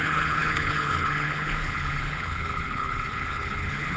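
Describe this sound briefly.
Polaris snowmobile engine running under way, its pitch rising and falling again and again as the throttle opens and eases, with steady wind rush over the helmet-mounted camera. A few brief knocks cut through.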